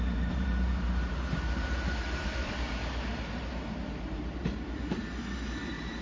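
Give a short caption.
A Class 158 diesel multiple unit pulling away from the platform and accelerating past: its underfloor diesel engines rev up with a climbing pitch and a high whine.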